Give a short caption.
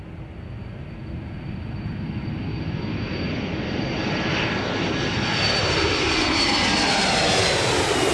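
KC-135 Stratotanker jet engines heard over several cut shots. First a steady engine whine while on the ground.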